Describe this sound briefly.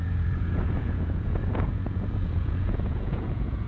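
Benelli motorcycle engine running while riding, its pitch dipping and recovering a couple of times.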